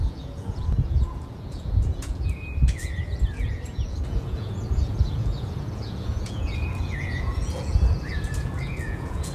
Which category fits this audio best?
Soundscapes > Nature